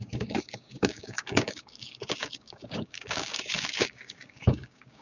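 Cellophane shrink wrap being torn and crumpled off a trading-card box, a dense crinkling crackle for about four seconds, followed by a single knock near the end.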